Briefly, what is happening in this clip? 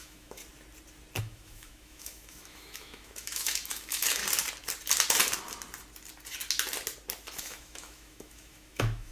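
Plastic foil wrappers of Upper Deck hockey card packs crinkling in the hands in bursts as packs are opened and cards handled, with three sharp knocks spread through.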